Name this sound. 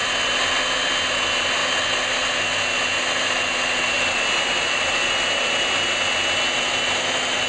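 electric chainsaw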